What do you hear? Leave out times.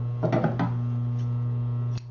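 Consew 230 industrial sewing machine running on denim: a steady motor hum.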